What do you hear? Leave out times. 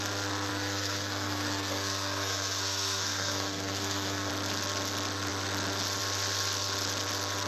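Electric motor and propeller of a Fun Cub radio-controlled model plane in flight, heard from a camera on board: a steady drone whose pitch drifts slightly up and down.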